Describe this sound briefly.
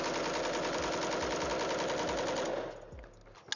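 Pioneer Arms 5.56 AK rifle firing full auto.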